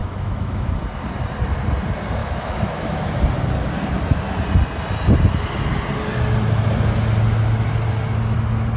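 Vehicles driving past on a road, engine and tyre noise, with an ambulance passing about halfway through and a steady low engine hum from a passing SUV in the last few seconds. Wind buffets the microphone.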